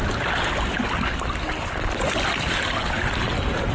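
Wind buffeting the microphone and water washing around a small fishing boat, with scattered sharp knocks and clicks as a fishing net is hauled in by hand.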